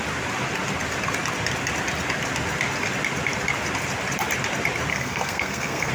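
A spoon clicking lightly and irregularly against a bowl, several times a second, while beating a runny egg-and-milk mixture, over a steady low hiss.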